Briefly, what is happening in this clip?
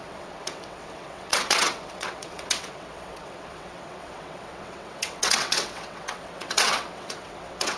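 A cat's claws hooking into and pulling free of a window screen's mesh as it climbs, giving irregular runs of sharp clicks and scratches.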